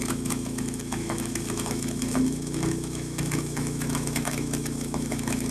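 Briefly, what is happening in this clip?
Shielded metal arc (stick) welding arc burning on steel plate: a continuous dense crackle and spatter.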